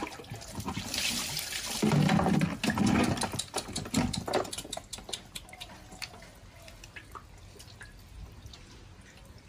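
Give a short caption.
Water scooped from a bucket with a plastic dipper and poured over a wet baby monkey, splashing onto wet concrete.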